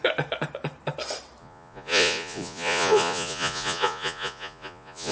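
A person laughing in quick breathy bursts, several to the second, with a longer breathy stretch a couple of seconds in.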